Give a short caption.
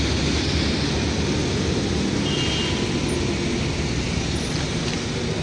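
Steady low rumble of small car engines running at low speed, with general outdoor traffic noise.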